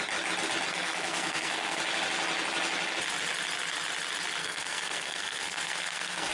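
Small four-coil V-type solenoid engine running, its plungers and crank clattering in a rapid, steady rhythm.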